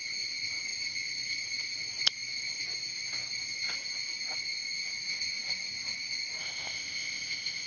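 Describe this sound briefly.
Insects droning steadily on one high, unbroken tone.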